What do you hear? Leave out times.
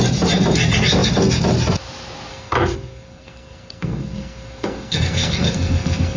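Steel knife blade being sharpened by hand on a wet waterstone: repeated scraping strokes in several stretches, broken by abrupt cuts and quieter gaps.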